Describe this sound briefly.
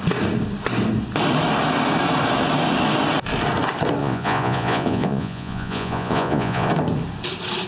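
Hand woodworking on wood.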